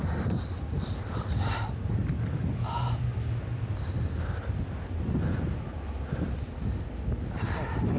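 Steady low wind rumble on the microphone, with faint, indistinct voices now and then, strongest near the end.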